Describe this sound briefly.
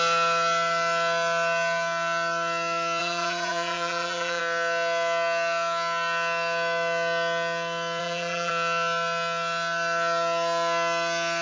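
ACA Allertor 125 rotating warning siren.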